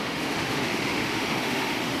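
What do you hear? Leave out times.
Small waves washing onto a pebble beach, a steady hiss with wind rumbling on the microphone.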